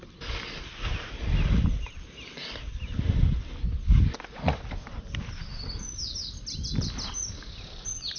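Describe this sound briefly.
Birds singing.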